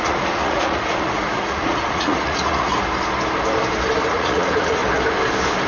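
Pot of pork and cabbage simmering under a glass lid: a steady hiss with small scattered pops and ticks, over a steady hum.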